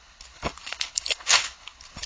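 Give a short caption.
Crinkling and tearing of the clear plastic packaging on a lollipop-and-sherbet-powder candy cup as it is picked open by hand: scattered crackles and clicks.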